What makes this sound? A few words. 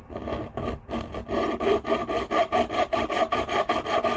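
hand saw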